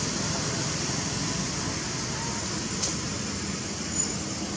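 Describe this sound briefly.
Steady ambient rumble with an even hiss over it, and no clear monkey calls.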